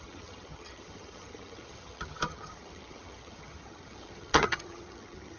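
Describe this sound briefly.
Large aluminium trays knocking and clanking as they are handled. There are a few separate knocks.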